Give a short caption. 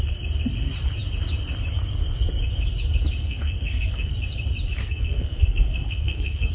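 Insects trilling steadily at a high pitch.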